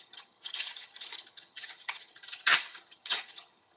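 Football trading cards being handled on a table: an irregular run of short taps and rustles as cards are pulled, shuffled and set down, the loudest tap about two and a half seconds in.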